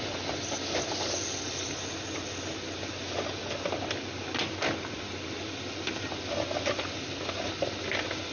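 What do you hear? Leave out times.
Salted water boiling in a stainless steel pan, with several sharp knocks as raw peanuts in the shell are dropped into it.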